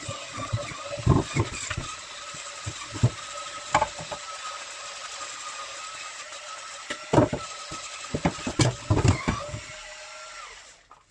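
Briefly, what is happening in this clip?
Cordless electric kitchen cleaning brush (EUL-SS001) running with a steady motor whine, its spinning head knocking and clattering against a pan in a steel sink.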